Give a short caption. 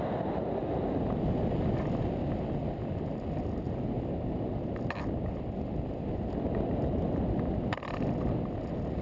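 Airflow in hang-glider flight buffeting the camera's microphone: a loud, steady low rush of wind noise.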